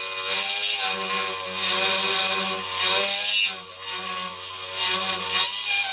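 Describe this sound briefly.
Machifit 500W ER11 spindle motor running steadily with a drill in its collet.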